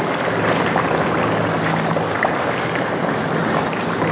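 Beef masala curry sizzling and bubbling in an aluminium pot on a gas stove as it is stirred with a wooden spoon, a steady crackle.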